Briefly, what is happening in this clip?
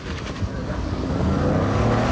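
Sports car engines revving hard and accelerating away from a start line, one car after another.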